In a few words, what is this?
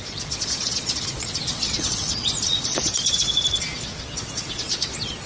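bird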